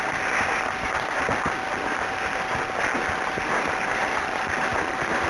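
Horse walking on a woodland track: scattered, irregular hoof thuds and soft clicks over a steady rustling hiss.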